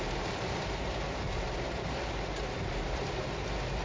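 Heavy rain on a car's roof and windscreen, heard from inside the cabin, over the steady low rumble of the engine and tyres at low speed.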